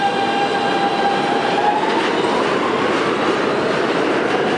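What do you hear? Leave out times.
R160B subway train pulling into an elevated station: its wheels rumble loudly on the rails as it rolls along the platform, under a steady electric motor whine.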